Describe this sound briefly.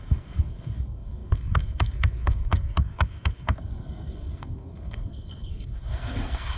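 A large knife chopping into wooden sticks: a few heavy strikes.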